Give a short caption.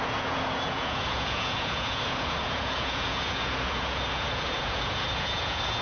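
Three-engined Dassault Falcon business jet's turbofans running as it rolls along the runway.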